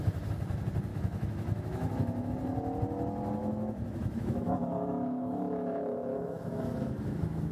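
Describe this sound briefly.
Motorcycle engines running at low speed in slow traffic, a steady rumble throughout.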